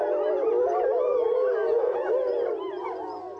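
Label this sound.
wolf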